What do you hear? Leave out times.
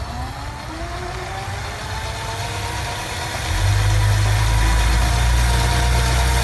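Razor E200 electric scooter's chain-driven motor whining as it pulls away.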